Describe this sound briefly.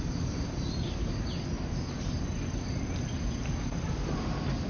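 A steady low rumble of a vehicle or engine running, with faint short high chirps or squeaks now and then.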